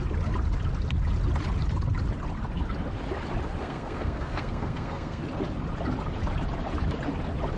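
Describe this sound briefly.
Water trickling and lapping along the hull of a small sailing dinghy moving under sail in light wind.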